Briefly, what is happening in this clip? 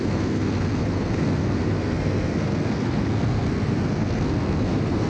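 Light propeller aircraft in flight: its piston engine and propeller make a steady, loud drone, mixed with heavy wind rush over the wing-mounted camera. The sound holds at a constant level, with no change in power.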